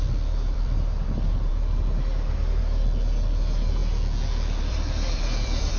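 A 52-foot sailboat's engine running steadily under way, a low even drone, with water and wind hiss over it.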